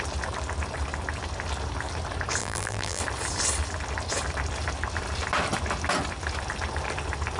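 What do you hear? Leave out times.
Mala hot pot bubbling steadily in its pot, with sharp clinks of stainless steel bowls and metal utensils.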